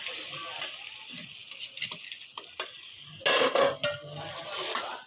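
Hot onion, garlic and green-chilli tadka sizzling as it is tipped into a pot of dal, with a metal ladle scraping and knocking against the pan and pot. The sizzle dies away, with a cluster of louder clatters about three and a half seconds in.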